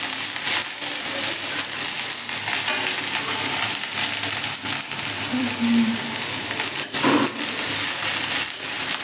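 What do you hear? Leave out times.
Shredded cabbage sizzling as it fries in hot oil in a metal kadai, stirred with a steel spatula that scrapes and clicks against the pan.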